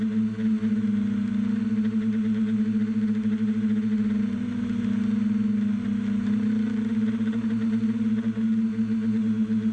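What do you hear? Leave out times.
Multirotor drone's motors and propellers humming steadily in flight, heard from the camera on the drone itself.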